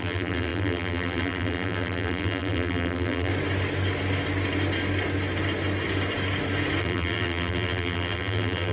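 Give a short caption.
Steady low machinery hum, unchanging throughout.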